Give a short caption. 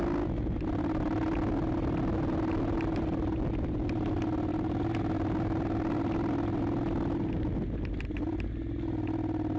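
Honda NC700's parallel-twin engine running steadily under way on a gravel track, with stones and loose parts clattering. The engine note drops off briefly a few times.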